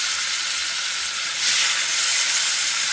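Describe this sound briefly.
Chopped tomatoes sizzling loudly in a hot frying pan as they are added.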